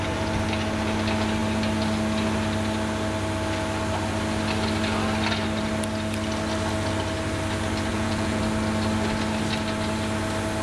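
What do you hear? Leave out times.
CAT 301 mini excavator's diesel engine running at a steady pitch while its concrete milling head (Betonfräse) grinds into concrete.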